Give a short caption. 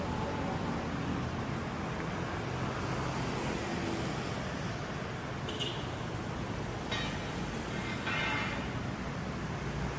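City street traffic: a steady hum of passing vehicles and engines.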